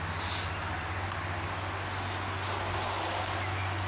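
Honeybee colony buzzing steadily in an opened top bar hive while a top bar is pried loose with a hive tool, with a faint click about a second in.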